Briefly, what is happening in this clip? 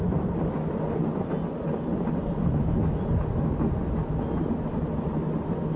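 Wind buffeting the microphone.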